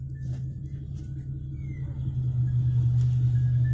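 Jeep Grand Cherokee WJ's 4.7-litre High Output V8 running at a steady pitch under load while pulling a tree trunk out of the ground, getting louder about two and a half seconds in.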